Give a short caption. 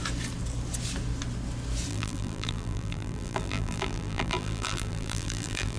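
Irregular plastic clicks, snaps and light scraping as the shell of a Razer Orochi V2 mouse is pried apart with a scalpel and its clips release.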